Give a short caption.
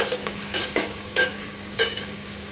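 Sliced onions sizzling in hot oil in a metal pressure cooker while a slotted metal spoon stirs them.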